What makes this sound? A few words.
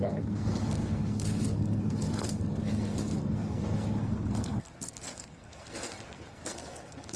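footsteps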